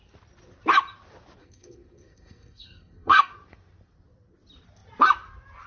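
A dog barking three times, short sharp barks about two seconds apart.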